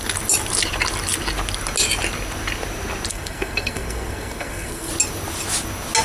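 Metal fork clinking and scraping against a plate of rice: a handful of short, sharp clicks spread through with quiet between, the loudest two close together near the end.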